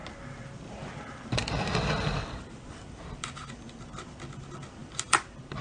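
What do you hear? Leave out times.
Laptop charger cable and its plastic connector being handled on a desk: a scatter of light clicks and taps.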